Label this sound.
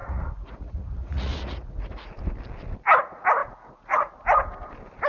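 dog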